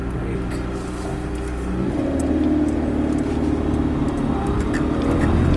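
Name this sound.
car engine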